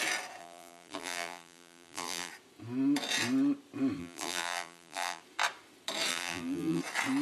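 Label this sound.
stirring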